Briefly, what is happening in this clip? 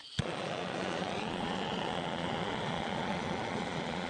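Handheld gas blowtorch.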